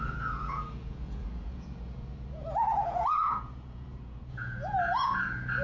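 Hill myna whistling and calling: a short falling whistle at the start, then two rising, stepped calls about three and five seconds in, the second with a steady held whistle under it.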